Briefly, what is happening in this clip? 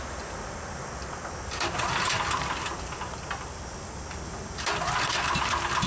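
Petrol-engined inflator fan being pull-started: a few short tugs on the cord.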